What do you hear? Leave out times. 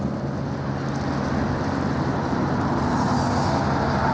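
A passing motor passenger boat.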